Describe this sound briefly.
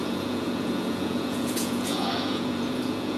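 A steady low electric hum with a few faint clicks.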